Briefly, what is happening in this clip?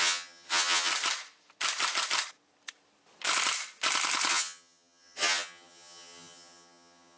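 Gas blowback airsoft rifle firing: sharp single shots, each with the crack of the bolt cycling.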